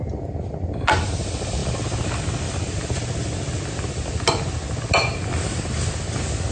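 Kitchen handling sounds while rolled dough is put into a frying pan: one sharp click a little over half a second in and two lighter knocks around four and a half seconds in, over a steady low rumble.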